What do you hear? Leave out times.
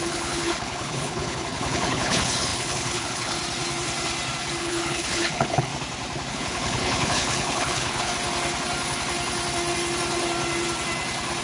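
Homemade bandsaw mill running steadily while its blade rips a wooden plank lengthwise.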